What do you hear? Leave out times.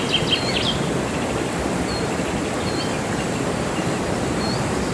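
Shallow river rushing over stones, a steady even noise. Over it, birds sing.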